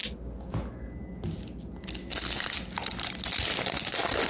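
Wrapper of an Upper Deck 2021-22 Series One hockey card pack crinkling and tearing as the pack is opened. One short click comes early, then about two and a half seconds of dense crackling start around two seconds in.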